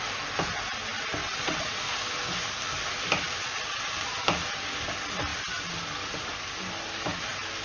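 Chopped mushrooms and masala sizzling in a nonstick wok while being stirred with a wooden spatula: a steady frying hiss with a few light knocks and scrapes of the spatula against the pan.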